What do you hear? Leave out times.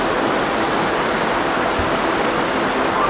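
Shallow river flowing over a stony bed: a steady sound of running water.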